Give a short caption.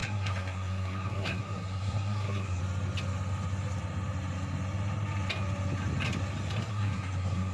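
Komatsu PC200 hydraulic excavator's diesel engine running steadily as it digs, with scattered sharp knocks and clanks from the working bucket and arm.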